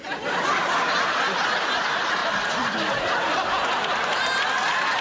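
Studio audience laughing loudly, breaking out suddenly and holding steady, a crowd roar of laughter with some clapping mixed in.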